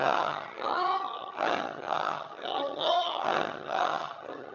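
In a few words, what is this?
crowd chanting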